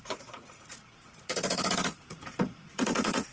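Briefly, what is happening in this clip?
Hammer and chisel chipping cured fiberglass off a car body panel.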